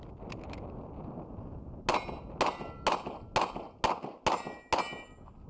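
Seven shots from a 9mm Sig Sauer P320 X5 Legion pistol, fired about half a second apart starting a little over one and a half seconds in. Each shot is followed by the ringing clang of a steel target plate.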